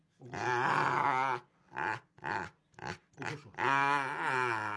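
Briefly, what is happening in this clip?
A large black-and-tan dog growling as it is hugged and nuzzled, in a series of long, wavering growls with short gaps between them.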